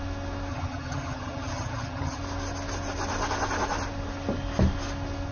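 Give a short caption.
Steady low electrical hum.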